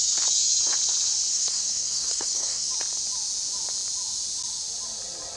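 Rainforest insect chorus: a steady, high-pitched shrill buzz that fades slightly, with scattered light clicks.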